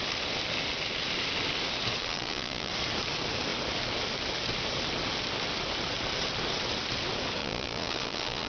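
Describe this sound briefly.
VEX robot harvester running: its motors drive a plastic tread-link conveyor belt, a steady dense mechanical clatter with a few sharp clicks.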